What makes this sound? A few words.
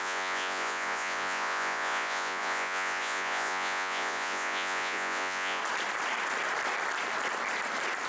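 applause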